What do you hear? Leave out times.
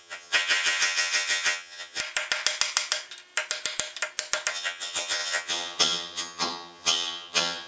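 Ball-peen hammer striking a steel punch in quick runs of taps with short pauses, driving a bearing race out of a cast-iron lathe headstock housing. The race is being worked around its edge a little at a time.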